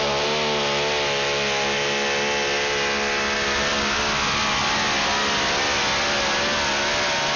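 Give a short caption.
Supercharged two-wheel-drive pulling-truck engines running at full throttle under load while dragging a weight-transfer sled.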